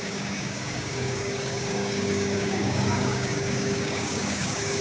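Steady hum of running machinery, with a low drone that fades in and out.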